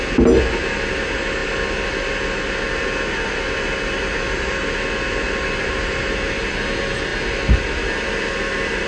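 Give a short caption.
Hammer tapping on a BMW R1200GS final drive housing.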